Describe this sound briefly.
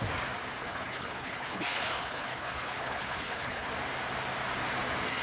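Gymnast working on wooden parallel bars: a loud thump as he jumps up onto the bars, a couple of lighter knocks, and two swishes as he swings, over a steady low hum.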